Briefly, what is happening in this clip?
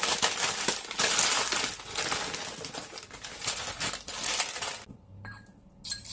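A kitchen knife taps on a plastic cutting board.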